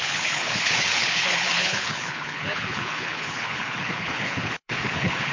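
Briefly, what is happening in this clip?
Steady hiss of rain and running floodwater.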